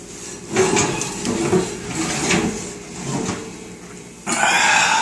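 An electric oven being worked: its door and metal rack clatter and knock as a ceramic baking dish is lifted off the rack with oven mitts, with a longer scraping sound near the end, such as the rack sliding or the door shutting.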